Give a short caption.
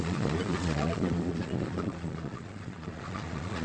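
Steam locomotive working, heard from its cab as a loud, steady, deep rumble with scattered knocks. Wind buffets the microphone.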